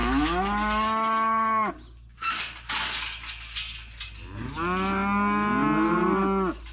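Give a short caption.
A tractor-driven feed auger runs loudly, unloading ground corn.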